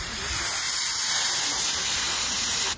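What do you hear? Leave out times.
Airbrush spraying paint, a steady hiss of compressed air that stops and starts as the trigger is worked.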